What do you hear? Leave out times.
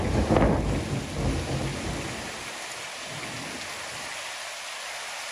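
Thunderstorm.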